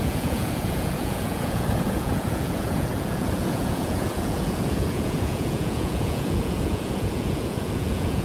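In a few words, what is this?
waterfall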